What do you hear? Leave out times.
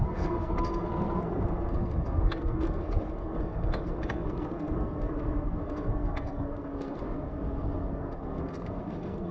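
Riding noise from a bicycle on a bumpy paved path: steady wind rumble on the microphone and tyre noise. Short rattles and knocks come from bumps in the path, over a faint whine that rises and falls in pitch.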